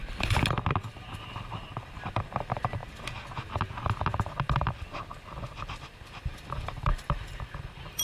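Sharp clicks and knocks from the handlebar-mounted camera being handled and the pedicab rattling over the street, then near the end the pedicab's handlebar bicycle bell is struck three times, each ding ringing on.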